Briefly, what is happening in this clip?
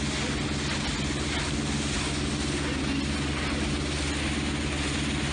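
Motorboat engine running steadily, a low even hum.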